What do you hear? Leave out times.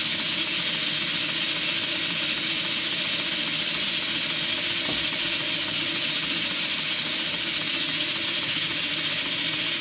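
Stuart Turner twin launch model steam engine running steadily on live steam, with a continuous hiss.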